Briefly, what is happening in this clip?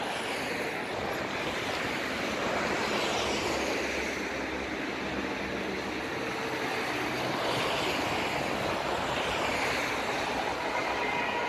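City road traffic passing: a steady noise of cars and heavier vehicles that swells and fades as they go by.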